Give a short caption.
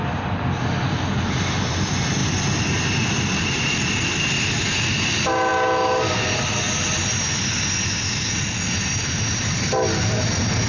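CSX diesel locomotive sounding its horn as it approaches.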